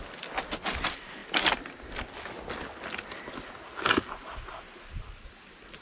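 Footsteps on a beach of loose rounded pebbles and cobbles: irregular crunches and clacks of stones shifting underfoot.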